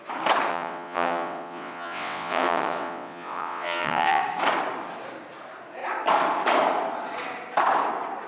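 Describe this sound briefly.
Padel rally.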